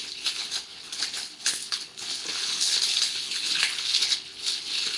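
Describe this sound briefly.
Long lemongrass leaves rustling and crinkling as they are bent, twisted and knotted by hand, with many small crackles.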